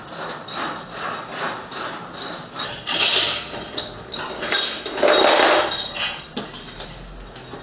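Steel lifting chains and an engine-hoist load leveler clinking and rattling as they are unhooked from an engine and carried off, a run of uneven metallic clinks and jingles, busiest about two and a half seconds in and again near the end.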